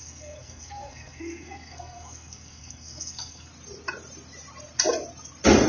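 Wooden spatula stirring food in a stainless steel pot: a few light knocks against the pot, then a louder scrape lasting most of a second near the end.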